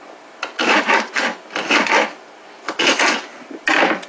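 Chef's knife chopping celery on a cutting board: several short scraping strokes against the board, then one louder, sharper knock on the board near the end.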